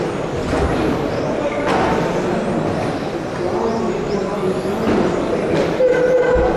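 Electric RC touring cars racing, their brushless 13.5-turn motors whining in passes over a steady background of tyre and hall noise, with a few sharp knocks.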